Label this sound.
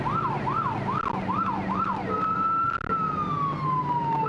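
siren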